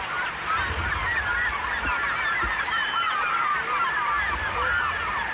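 A dense chorus of many birds calling at once: short, overlapping high calls with no pause, over a low, uneven rumble.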